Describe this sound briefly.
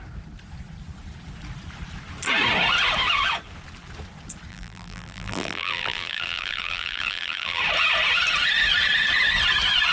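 Fishing reel on a beach rod being wound in to retrieve the line: two short bursts of winding.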